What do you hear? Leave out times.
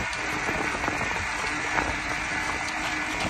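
A noisy bicycle ridden along a rough path: steady tyre noise with constant small rattles and clicks from the bike.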